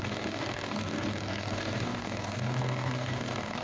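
Cornely chain-stitch embroidery machine running at speed, stitching with a fast, even rhythm over a steady motor hum that shifts pitch slightly about halfway through.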